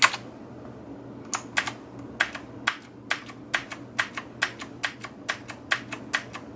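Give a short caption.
Key presses on a Nox NX-K1 mechanical keyboard: a few clicks early on, two of them with a brief ringing tone.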